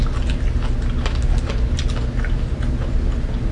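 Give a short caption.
Someone chewing Mexican 'Japanese peanuts'.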